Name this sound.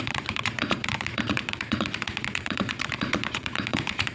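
mechanical keyboard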